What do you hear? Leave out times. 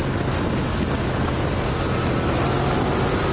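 Motorcycle engine running under way over a steady rush of wind.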